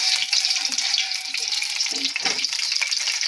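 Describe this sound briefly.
Cooking oil heating in a wok, sizzling and crackling steadily, with a slotted metal spatula moved through it.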